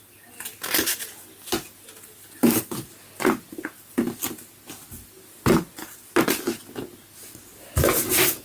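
Paper being handled close to the microphone: irregular short crinkles and rustles, with a longer, louder rustle about seven and a half seconds in.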